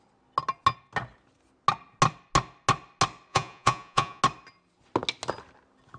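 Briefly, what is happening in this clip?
Hammer tapping a metal bearing driver to drive a needle bearing into an aluminium engine crankcase, seating it against its retaining clip.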